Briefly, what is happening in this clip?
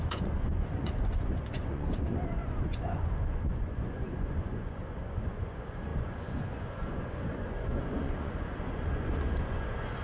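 C-17 Globemaster III's four Pratt & Whitney F117 turbofan engines running as the jet taxis and turns on the runway.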